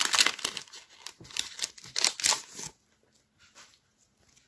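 Foil booster pack wrapper crinkling and tearing as it is opened, a dense crackle that stops about three seconds in. After that only a few faint ticks of cards being handled.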